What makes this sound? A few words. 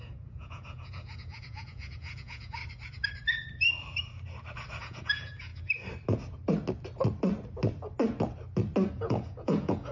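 songbird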